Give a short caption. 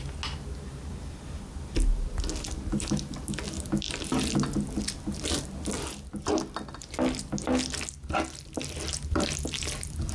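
Wet squishing and light clicking of a spoon and chopsticks mixing noodles and bean sprouts through thick, saucy spicy stir-fried small octopus on a plate.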